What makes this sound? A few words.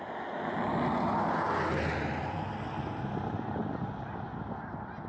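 goose flock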